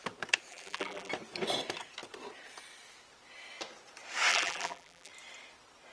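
Light clicks and scrapes of a utensil against a dish of baked squash, then a short breathy puff of air about four seconds in, the loudest sound.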